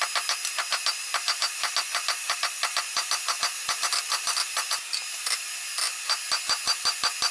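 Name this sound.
hammer on anvil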